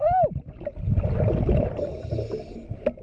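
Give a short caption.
Scuba breathing heard underwater.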